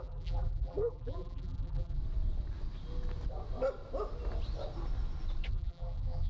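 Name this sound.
animal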